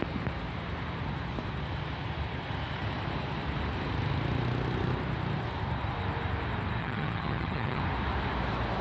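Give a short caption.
Alsthom diesel-electric locomotive approaching from a distance.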